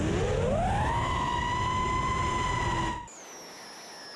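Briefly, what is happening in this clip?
FPV quadcopter's motors and propellers whining over rushing wind.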